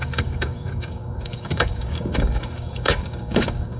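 Small screwdriver driving a screw into the plastic housing of a Shurflo pump pressure switch: a few scattered sharp clicks and ticks of metal on plastic, the loudest about three seconds in, over a steady low hum.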